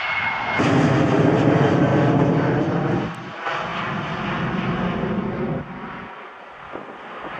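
Boeing 737-700's CFM56-7B jet engines at climb power as the airliner passes low overhead climbing out: a loud jet roar with a steady high whine. About a second in it cuts abruptly to a fuller, louder roar, which eases off over the last few seconds as the aircraft moves away.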